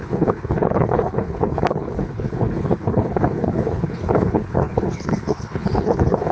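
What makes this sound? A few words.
train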